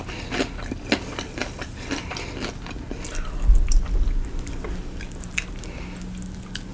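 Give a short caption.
Crunchy potato chip bitten and chewed close to the microphone.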